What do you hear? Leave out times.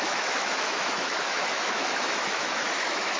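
Small mountain stream running fast over stones in a shallow rocky bed: a steady, even rush and babble of water.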